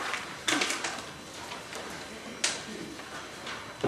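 Hushed room tone from a seated audience: low, steady background noise with a few scattered small clicks and rustles, about three of them.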